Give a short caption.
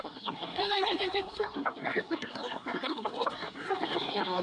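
A flock of chickens clucking and calling, many short calls overlapping one another.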